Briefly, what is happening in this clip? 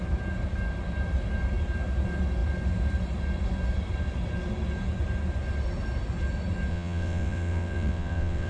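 Empty covered hopper cars of a long freight train rolling past, a steady rumble of steel wheels on rail with a faint steady high-pitched tone running through it.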